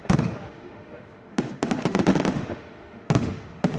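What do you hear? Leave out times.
Aerial firework shells bursting one after another in a fast barrage, sharp bangs each trailing off in a long echo.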